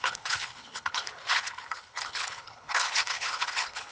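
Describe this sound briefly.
A hand rubbing turmeric and salt into whole koi fish (climbing perch) on a metal plate.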